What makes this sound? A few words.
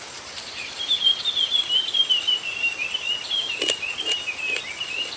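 outdoor ambience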